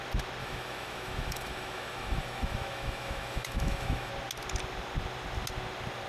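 Loose wires of an engine wiring harness being handled and sorted: soft rustling and handling knocks, with a few sharp clicks around the middle, over a steady background hum.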